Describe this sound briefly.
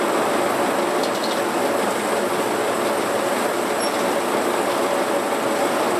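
Antique circular sawmill running, its large blade cutting a log on the carriage in a steady mechanical din.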